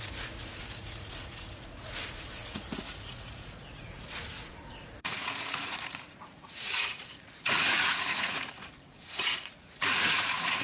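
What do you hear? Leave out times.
Crushed ice poured in several loud rushes into a glass blender jar, rattling and clinking against the glass.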